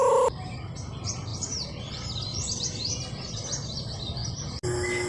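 Small birds chirping outdoors: a fast, busy chatter of short high chirps. It breaks off abruptly near the end, where a steady held tone begins.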